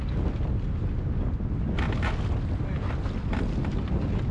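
Wind buffeting the microphone in a steady low rumble, with two short bursts of splashing about two seconds in and again a second and a half later.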